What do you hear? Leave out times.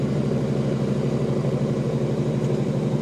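Peterbilt 379 truck's diesel engine running under way on the road.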